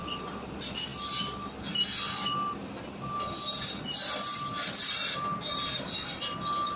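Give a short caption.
CAT 320C tracked excavator travelling on its steel tracks, the tracks squealing and grinding in repeated surges.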